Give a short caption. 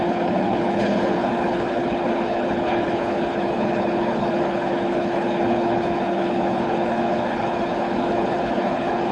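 Sawmill machinery running steadily without cutting, a constant hum with one clear steady tone.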